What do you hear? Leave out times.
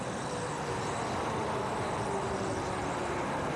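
Steady highway traffic: cars and trucks passing by, their engine tones slowly falling in pitch as they go past.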